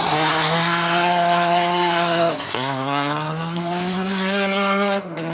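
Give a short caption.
Drift car's engine revving high and falling back again and again as it slides, with the squeal and hiss of spinning, sliding tires.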